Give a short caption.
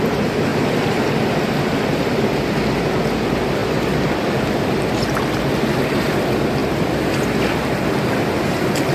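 Fast mountain river rushing over rocks and through shallow rapids: a steady, even rush of water.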